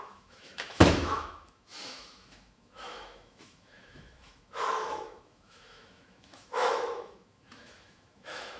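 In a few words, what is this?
sandbag drop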